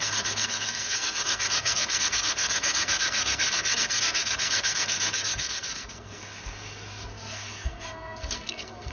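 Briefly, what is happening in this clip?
Sandpaper rubbed by hand over the wooden rib of a cello in rapid, even back-and-forth strokes, sanding a glued-in wood patch flush with the surface.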